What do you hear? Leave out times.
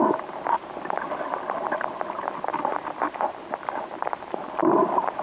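Muffled underwater sound of moving water, sloshing and gurgling, with many irregular small knocks and swells as the net is worked free of the coral.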